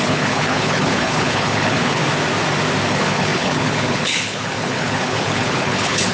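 Steady hum and rush of a floor fan, with one sharp metal clank about four and a half seconds in as the leg press sled is set down in its rack.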